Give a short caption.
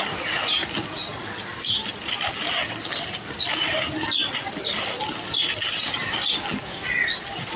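Dry red sand-cement chunks crumbling and fine dusty sand sifting through hands: many small gritty crackles and rustles.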